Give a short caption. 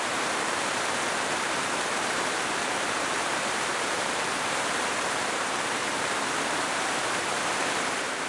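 Heavy rain pouring steadily onto tent fabric, a dense, even sound with no letting up.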